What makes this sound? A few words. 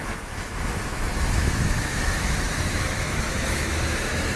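wind and traffic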